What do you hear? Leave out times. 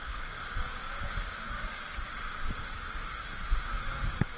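Steady rush of an underground waterfall pouring into a cave pool.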